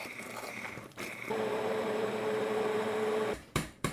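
Hand-held immersion blender puréeing a pot of chunky roasted carrot and squash soup: quieter at first, then a louder steady motor whir with one clear tone for about two seconds before it stops. A short knock follows just before the end.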